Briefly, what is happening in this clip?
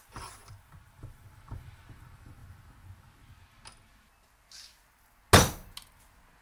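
Cast-iron bench vise handled on a wooden workbench.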